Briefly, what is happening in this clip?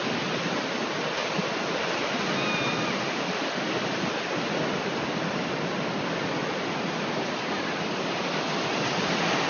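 Ocean surf breaking and washing up a sandy beach: a steady rush of waves.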